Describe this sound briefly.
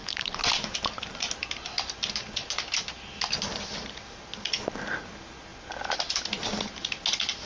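Computer keyboard typing: faint, quick, irregular keystrokes.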